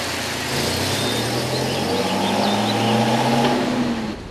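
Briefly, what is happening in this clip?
Kia Morning hatchback driving past on a road.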